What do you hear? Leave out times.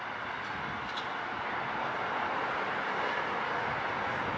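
Chicago 'L' rapid-transit train approaching on the track, a steady rush of wheels on rail growing gradually louder.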